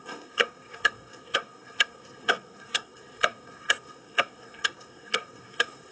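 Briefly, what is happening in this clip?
Welch, Spring & Co. Patti VP brass clock movement ticking steadily.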